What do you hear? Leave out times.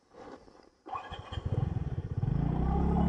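TVS Ntorq 125 scooter's single-cylinder engine running steadily under way.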